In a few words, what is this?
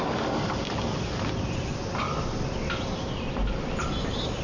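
birds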